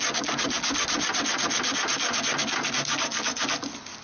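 Sandpaper rubbed by hand over a primed sheet-metal sidecar fender, a fine-grit scratching in rapid, even back-and-forth strokes. The strokes pause briefly near the end, then start again.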